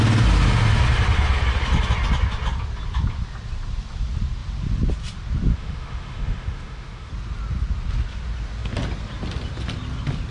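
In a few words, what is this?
mower engine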